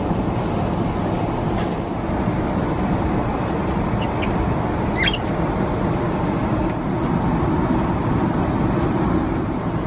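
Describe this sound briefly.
Steady cabin noise inside a Boeing 777-300ER airliner.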